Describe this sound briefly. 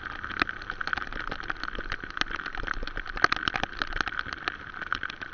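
Heavy rain: a steady hiss with a dense crackle of drops striking close by, over a low rumble.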